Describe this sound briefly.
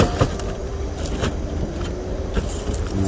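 Sheet-metal flashing scraping and crinkling against asphalt shingles as it is worked in under them to cover a hole.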